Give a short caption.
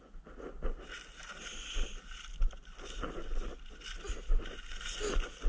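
A knife cutting through corrugated cardboard: an uneven run of rough, rasping strokes.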